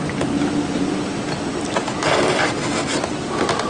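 Mostly quiet handling of a cardboard mouse box turned over in the hands, with a brief rub about two seconds in and a couple of fainter ones near the end.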